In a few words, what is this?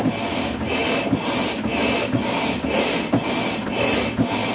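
air pump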